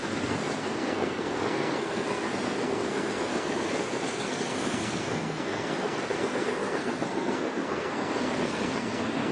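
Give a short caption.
Freight train locomotive horn.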